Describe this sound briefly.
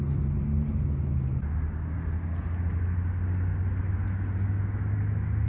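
Low, steady mechanical rumble with a hum that shifts in pitch a few times.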